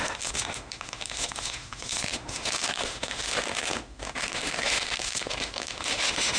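Translucent protective wrapper crinkling and rustling as it is unfolded and pulled off a flashlight by hand, in irregular crackles.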